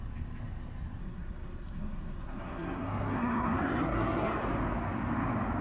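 City street traffic: a low rumble, then a car passing by, its tyre and engine noise swelling from about halfway through and easing only slightly after.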